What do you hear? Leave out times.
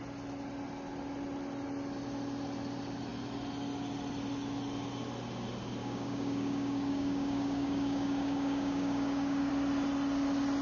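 Wirtgen W 100 H cold milling machine running, its engine and cutting drum giving a loud, steady hum with a grinding rush as it mills off the asphalt road surface.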